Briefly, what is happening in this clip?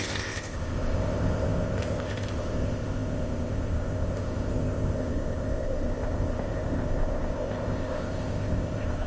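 Steady road and wind noise of a motorcycle riding along, with the engine running under it and wind buffeting the microphone.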